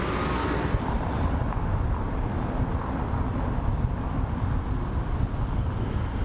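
Street ambience: steady road traffic noise.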